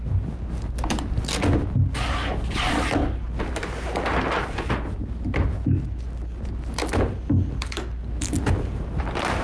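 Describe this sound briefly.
Self-adhesive architectural vinyl film being unrolled across a desk top and pressed down by hand as its paper liner peels away: irregular rustling and rubbing with scattered knocks on the desk.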